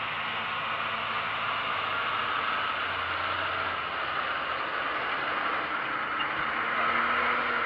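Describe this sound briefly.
John Deere 7530 tractor's six-cylinder diesel working in the field with a Gaspardo Aliante seed drill in tow: a steady engine drone with a strong hiss, growing gradually louder as the rig draws near and passes.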